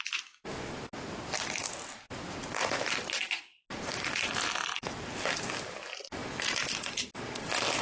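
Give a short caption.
Dried plaster-clay figures being crushed and kneaded by hand: their hard painted crust cracking and crunching into flakes in a dense run of crackles.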